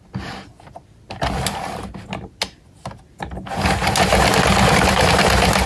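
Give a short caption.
A 22-needle plastic circular knitting machine being turned, with a fast clatter of its needles.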